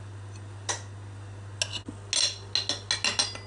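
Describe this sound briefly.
Metal spoon clinking and scraping against a small glass jar while scooping out flour.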